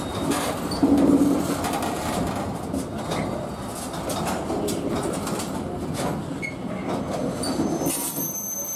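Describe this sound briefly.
Freight train of covered steel-coil wagons rolling slowly past, wheels clacking over the rails.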